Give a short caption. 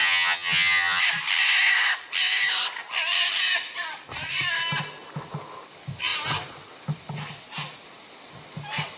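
Red foxes squabbling: harsh, rasping screeching and chattering calls in repeated bursts.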